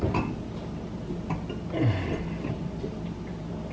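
A few light clicks and knocks, the sharpest about a third of a second in, over a faint steady low hum.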